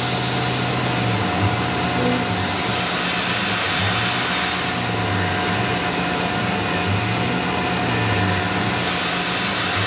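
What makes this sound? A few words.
CNC mill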